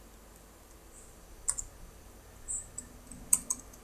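A few faint computer keyboard keystrokes, scattered and irregular, as template code is typed.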